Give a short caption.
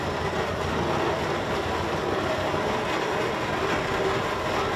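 Steam traction engine running as it is driven slowly along: a steady mechanical din with faint voices behind it.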